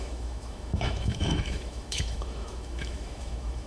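Serrated steak knife and fork cutting through a cooked steak on a plate, the metal clicking sharply against the plate about a second in and again a little after two seconds, with fainter scrapes between.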